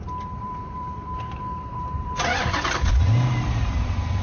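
2014 Dodge Challenger SRT8 392's 6.4-litre HEMI V8 starting. The starter cranks briefly about two and a half seconds in, then the engine catches with a quick rev flare about three seconds in and settles into a steady idle.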